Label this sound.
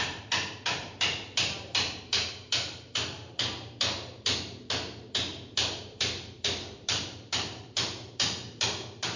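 hammer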